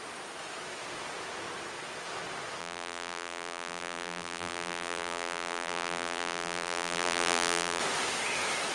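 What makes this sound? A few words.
ocean waves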